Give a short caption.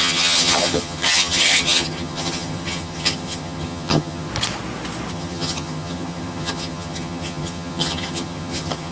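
Trading card pack wrappers being torn open and crumpled.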